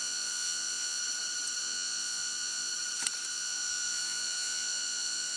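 A steady, high-pitched drone made of several even tones, with one sharp click about three seconds in.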